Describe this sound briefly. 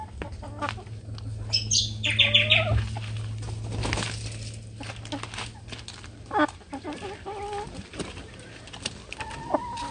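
Backyard hens clucking on and off, with short calls scattered here and there.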